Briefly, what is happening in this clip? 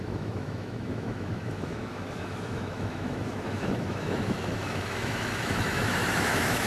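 Airbus A400M's four turboprop engines and propellers flying past.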